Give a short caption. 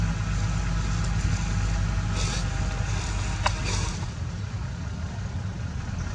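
Motor vehicle engine idling as a steady low rumble, with a few sharp clicks and short hisses over it.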